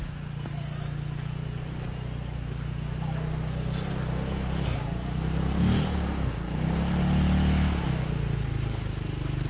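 Off-road go-kart engine running as the kart drives toward the microphone, growing steadily louder. Its note rises and falls as it revs about six seconds in and again near eight seconds.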